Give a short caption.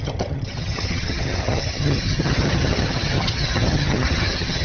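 Mountain bike descending a rough, technical trail at speed: wind rushing over the microphone and the steady rattle and clatter of the tyres and bike over the ground.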